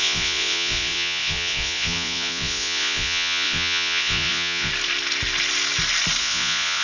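Butter and vegetable oil sizzling steadily in a hot frying pan. Low, regular thumps run underneath.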